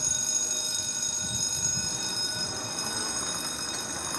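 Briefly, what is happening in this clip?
Belgian level crossing warning bell ringing continuously, switched on abruptly: the crossing has been triggered by an approaching train.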